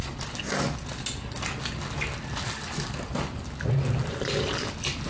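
Eating sounds: sauce-coated fried chicken being chewed and pulled apart by plastic-gloved hands, with glove crinkling and small irregular clicks and crackles, one louder crackle about a second in and another near the end.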